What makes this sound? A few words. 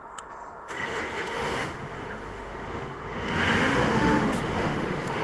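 truck engine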